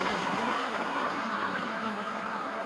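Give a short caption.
OO gauge model train running past on the garden railway's track, its wheels on the rails and a low hum.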